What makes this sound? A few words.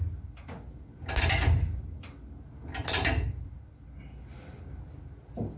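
ratchet wrench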